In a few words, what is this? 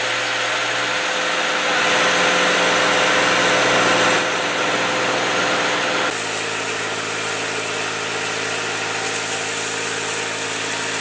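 pressure washer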